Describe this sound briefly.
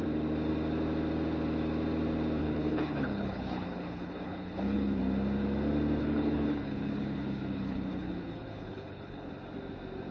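1997 Lexus LX450's 4.5-litre inline-six engine pulling at crawling speed.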